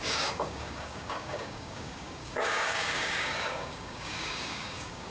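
A man breathing out hard and gasping after a swallow of moonshine: a short hiss near the start, a sudden louder exhale about two and a half seconds in that fades over a second, and another near the end.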